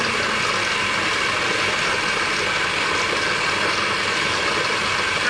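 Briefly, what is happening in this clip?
Kitchen cooker hood extractor fan running.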